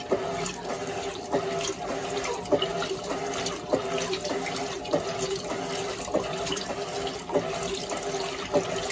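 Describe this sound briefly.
Top-loading Electrolux Turbo Limpeza 10.2 kg washing machine agitating a full tub of water and clothes: steady sloshing and splashing over a constant motor hum.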